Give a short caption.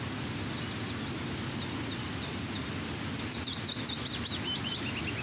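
Steady rushing outdoor background noise.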